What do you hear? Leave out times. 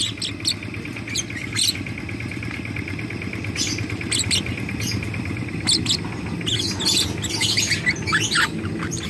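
Lovebird calling: sharp, shrill chirps scattered throughout.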